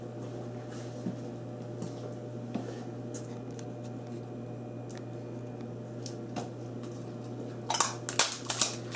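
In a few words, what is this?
dishes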